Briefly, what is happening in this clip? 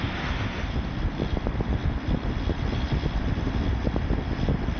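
Wind buffeting the microphone of a camera riding on a moving road bike: a steady, loud low rumble with road and tyre noise mixed in.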